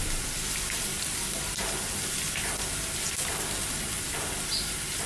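Sliced onions frying in hot oil in a pan: a steady, soft sizzle with scattered small crackles.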